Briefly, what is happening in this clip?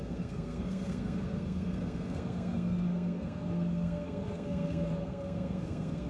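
Cabin noise of a CRJ-200 regional jet landing: the hum of its rear-mounted turbofans and rushing air on final approach.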